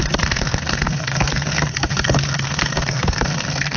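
Electric dice-rolling dome running: two dice rattling rapidly against the clear plastic dome over a steady motor hum.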